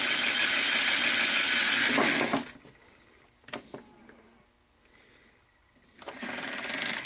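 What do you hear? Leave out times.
Bachmann 4-8-4 model steam locomotive's small electric motor and gear drive running along the track. A few short spurts come first.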